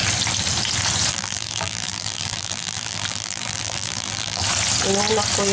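Sliced garlic sizzling in hot oil in a frying pan: a steady, dense crackle of fine pops.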